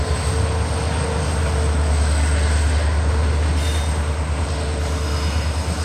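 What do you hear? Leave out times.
WDP4D diesel locomotive with its EMD 16-cylinder two-stroke engine running under load while hauling an express.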